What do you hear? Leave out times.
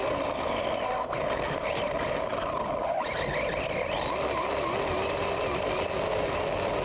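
Radio-controlled buggy's motor and drivetrain whining under throttle, the pitch rising and falling as it speeds up and slows.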